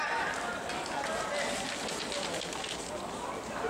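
Players' voices calling and shouting across an outdoor football pitch, loudest at the start, with a quick run of about eight sharp clicks between two and three seconds in.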